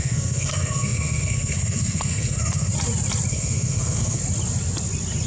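Steady high-pitched drone of insects, typical of crickets, over a continuous low rumble, with a few faint clicks and short chirps between about a half and three seconds in.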